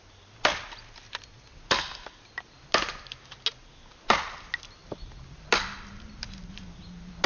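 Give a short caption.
A Gränsfors Bruk axe chopping into green sapling wood on a chopping block.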